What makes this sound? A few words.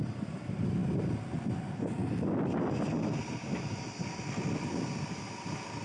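backhoe loader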